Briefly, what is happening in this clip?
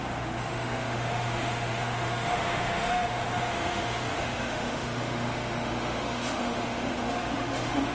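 Scorbot robotics conveyor running: its drive motor and plastic flat-top chain make a steady hum.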